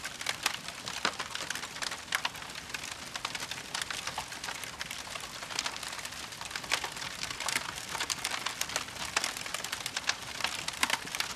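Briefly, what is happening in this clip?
Steak and vegetables sizzling on a small tabletop grill: a steady, dense crackle of spitting fat.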